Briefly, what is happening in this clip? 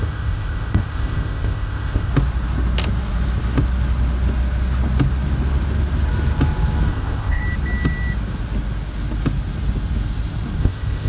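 Inside a car driving in heavy rain: steady low rumble of the engine and tyres on the wet road.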